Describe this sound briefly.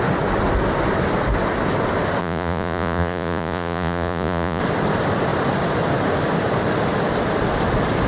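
Muddy flash-flood water rushing and churning over rocks, a steady loud whitewater rush that keeps up without a break.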